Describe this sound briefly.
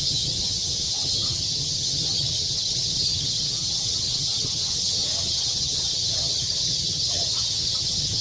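Steady high-pitched chorus of insects.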